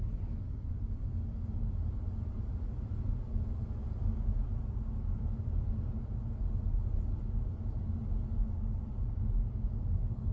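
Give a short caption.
Car being driven, with a steady low rumble of road and engine noise.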